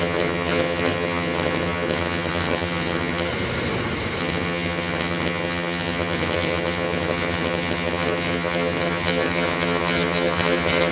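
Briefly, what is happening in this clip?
Freight train of biomass hopper wagons rolling past at speed.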